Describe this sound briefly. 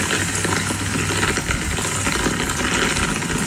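Rain falling steadily, a crackly hiss of many small drops, with a low steady hum underneath that drops out and returns a few times.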